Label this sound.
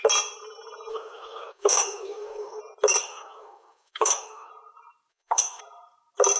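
metal parts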